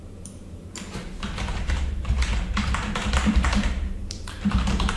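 Typing on a computer keyboard: a quick, dense run of keystrokes that starts about a second in and breaks off briefly a little after four seconds before going on.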